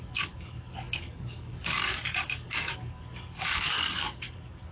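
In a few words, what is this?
clothing rustle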